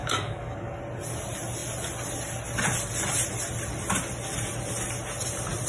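A cloth wiping a thin metal flex build sheet clean with alcohol. Faint rubbing strokes with a few light ticks as the sheet is pressed and handled.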